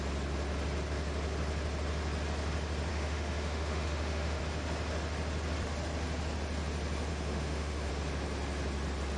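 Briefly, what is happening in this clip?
Large log band saw running steadily, its motor and wheels giving a constant deep hum.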